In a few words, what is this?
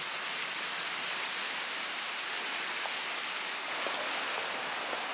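ocean waves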